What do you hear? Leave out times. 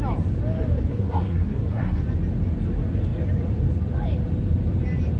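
Airliner cabin noise while descending: a loud, steady low rumble of jet engines and airflow with a faint steady hum running through it. People talk in the background.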